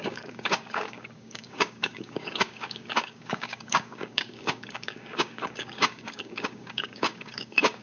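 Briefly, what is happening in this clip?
Close-miked chewing of caprese salad (tomato slices and fresh mozzarella in balsamic dressing): wet, clicky mouth sounds.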